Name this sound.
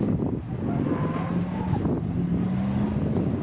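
car engine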